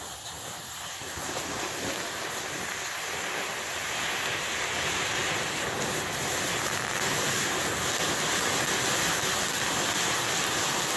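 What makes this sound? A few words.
black powder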